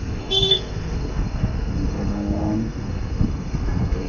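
Ingenico iWL220 card terminal giving a short, high keypress beep about half a second in as its green enter key is pressed, over a steady background din. A brief low hoot sounds in the background just after two seconds.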